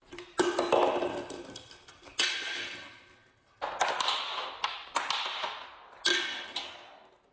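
Small hard beads flicked by hand onto a board floor, each landing with a sharp tap and a clatter that fades over about a second. There are five or six such strikes, a couple of them coming in quick pairs.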